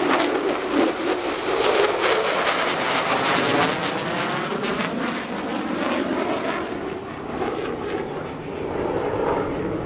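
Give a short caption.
Jet engines of F-16 Fighting Falcons flying past, loud and continuous, the tone sweeping and shifting as the jets move across.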